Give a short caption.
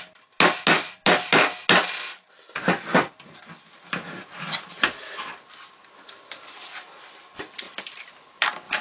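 Small hammer tapping on the plastic tank and bracket of a Truma Therme water heater with quick, light blows.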